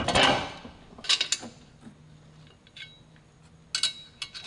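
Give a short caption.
Metal clanks, knocks and scrapes from a steel exhaust downpipe being lifted into place under a car and fitted up to the exhaust flanges by hand.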